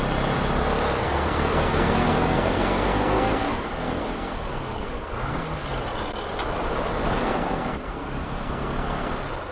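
Bajaj Pulsar NS200's single-cylinder engine pulling on the move, its pitch rising steadily for about four seconds, then easing off and revving up and down again, over steady road and wind rush.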